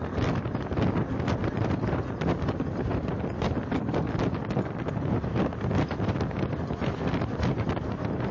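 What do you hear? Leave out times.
Wind buffeting the microphone and the running noise of a moving road vehicle, filmed through its open window.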